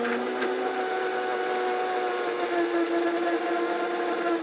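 Countertop blender running at full speed, puréeing watercress, leeks, cherry tomatoes, cheese, olive oil and garlic. It is a steady motor whine that is switched off near the end, falling in pitch as it spins down.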